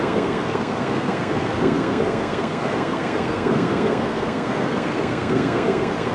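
Rushing water: a steady roar of floodwater that swells about every two seconds.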